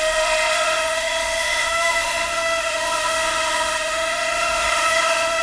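ZEROTECH Dobby pocket quadcopter's propellers whining steadily as it hovers: a noisy, even, high-pitched buzz with a hiss over it.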